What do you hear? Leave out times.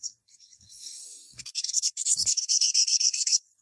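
Male olive-backed sunbird singing.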